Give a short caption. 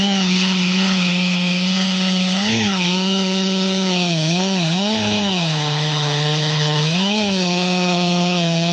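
STIHL MS500i fuel-injected two-stroke chainsaw cutting into a large tree trunk at full throttle, its pitch dipping briefly again and again as the chain bites under load.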